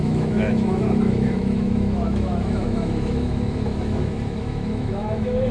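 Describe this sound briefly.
A steady motor drone, like an engine running.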